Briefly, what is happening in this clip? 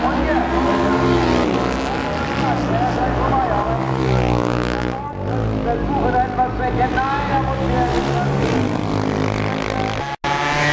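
Classic 500 cc racing motorcycles passing at speed one after another, the engine note swooping in pitch as each goes by, several times over.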